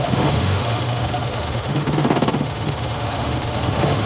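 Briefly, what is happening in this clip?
Morris Minor's 1098 cc A-series four-cylinder engine idling, heard close up with the bonnet open.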